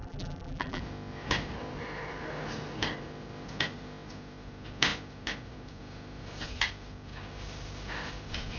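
Spatula knocking and scraping against a non-stick wok while stirring a thick, sticky rice-flour dough: about half a dozen sharp clicks at irregular spacing over a faint background.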